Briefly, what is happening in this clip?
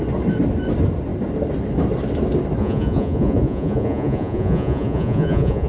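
Inside an executive-class passenger coach of a moving train: a steady low rumble of the running train, with scattered clacks and knocks from the wheels and car body and faint small squeaks.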